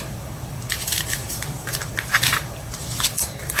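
Small plastic bags of seed beads being handled and set into a clear plastic organizer box: light, scattered clicks and crinkles of plastic.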